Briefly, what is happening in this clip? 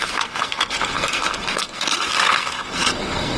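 Crinkling of a plastic snack pouch and crunchy chewing of pistachio clusters.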